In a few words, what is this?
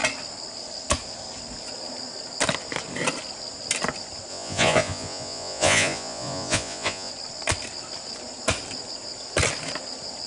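wood knocking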